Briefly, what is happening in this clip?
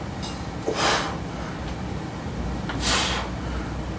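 A man's forceful breaths with the exertion of log press repetitions.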